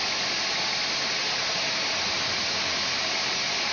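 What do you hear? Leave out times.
Homemade sawmill bandsaw running with its blade ripping lengthwise through a squared mahogany log: a loud, steady hiss of sawing over the machine's drone, with no break.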